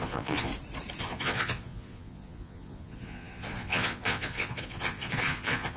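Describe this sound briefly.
Quick runs of light clicks and taps from the dashcam's plastic housing being handled.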